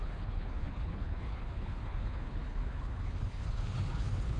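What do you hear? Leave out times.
Street traffic ambience: a steady low rumble of vehicle engines.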